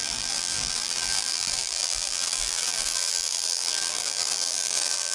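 A steady, bright hiss of rushing air or spray with a faint thin whine running through it, growing louder over the first couple of seconds.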